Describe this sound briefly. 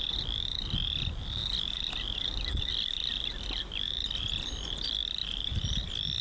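A chorus of small frogs.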